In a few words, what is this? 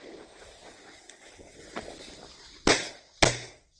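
shotgun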